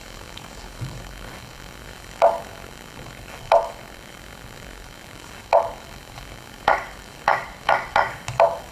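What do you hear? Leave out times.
Lichess move sounds from the computer during a fast bullet chess game.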